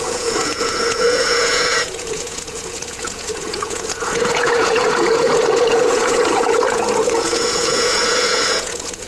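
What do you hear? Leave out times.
Scuba diver breathing through a regulator underwater.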